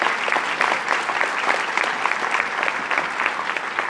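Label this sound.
audience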